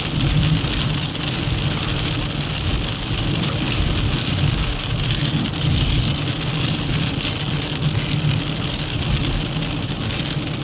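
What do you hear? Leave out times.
Steady noise of a Dacia Duster 1.3 TCe 4x4 driving on the road: tyre and wind hiss over a low rumble that swells and dips.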